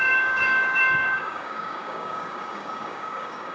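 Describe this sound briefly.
Railroad crossing bell ringing in a quick, even rhythm as the crossing gates rise after a light-rail train has passed.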